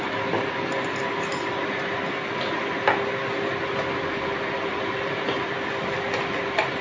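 Hot oil sizzling steadily in a steel kadhai with whole dried red chillies and black cumin seeds tempering in it, with a few small pops.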